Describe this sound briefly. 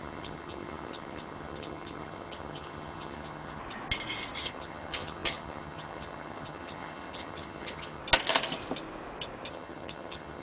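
Antique French slate and marble mantel clock striking the hour as its minute hand is set to twelve.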